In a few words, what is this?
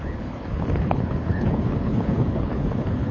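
truck engine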